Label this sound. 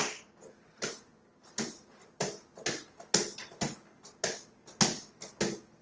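ball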